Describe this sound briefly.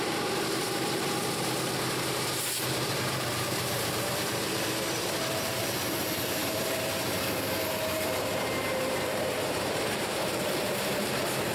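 Freight train led by three GE diesel-electric locomotives, an ES44DC and two Dash 9-44CWs, running past loud and steady with the engines working.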